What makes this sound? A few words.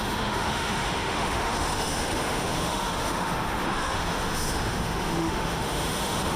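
road traffic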